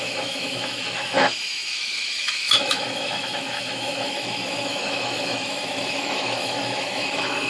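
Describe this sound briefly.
Handheld kitchen blowtorch flame hissing steadily as it caramelizes meringue.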